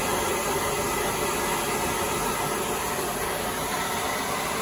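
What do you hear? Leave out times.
Handheld electric hair dryer running steadily, blowing hot air onto the iced-over evaporator coil of a split air conditioner to melt the ice.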